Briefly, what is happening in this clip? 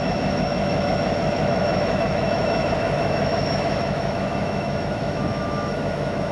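Norfolk Southern diesel-electric locomotives running on the line: a steady rumble with a high whine over it, slowly getting quieter.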